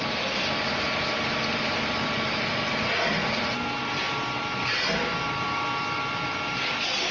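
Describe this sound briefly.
Egg tray pulp moulding machine running.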